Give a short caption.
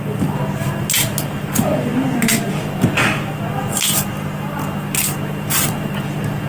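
A snack wrapper and a thin plastic bag crinkling as the snack is unwrapped by hand: sharp crackles at irregular intervals, over a steady low hum.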